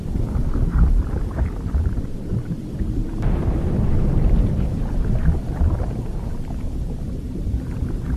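Volcanic eruption ambience: a deep, continuous rumble with scattered crackles and pops, swelling about three and a half seconds in.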